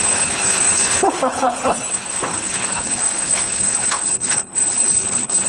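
Large-format pellet extruder on a KUKA robotic arm running at full print speed: a steady hum with a thin high whine, and a few light clicks around the middle.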